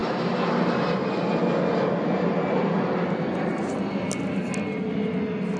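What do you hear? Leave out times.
Airplane passing low overhead.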